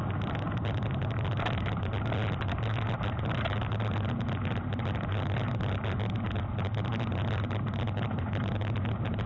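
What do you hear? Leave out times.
Loud, steady rumbling noise picked up by a handlebar-mounted action camera while a mountain bike rides a dirt trail: the bike's vibration and rattle over the rough ground, and wind on the microphone.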